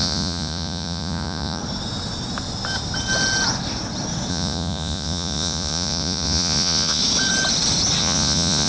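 Mould King 33043 Super F micro quadcopter's motors and propellers whining in flight, the high-pitched whine wavering in pitch with the throttle and growing louder for a few seconds near the end. Two short beeps sound about three seconds in and again about seven seconds in.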